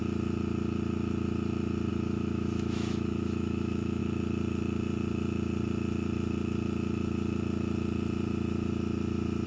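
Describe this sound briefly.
An air compressor running with a steady, even hum, with a few short hisses of an airbrush spraying paint.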